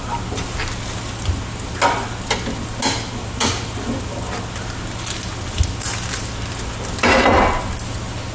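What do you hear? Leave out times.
Utensil clinking, knocking and scraping against a small stainless steel pot while ramen noodles are stirred: scattered sharp clicks.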